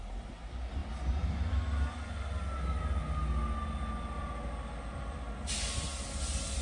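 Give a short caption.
Class 159 diesel multiple unit standing at the platform.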